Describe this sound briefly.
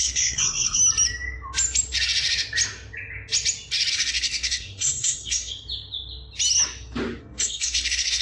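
Cucak cungkok, a leafbird, singing: loud, rapid phrases of sharp chirps and whistled notes in quick bursts.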